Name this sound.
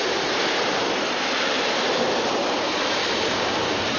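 freight train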